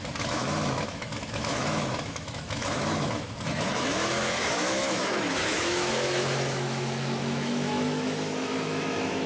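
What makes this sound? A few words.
drag car engine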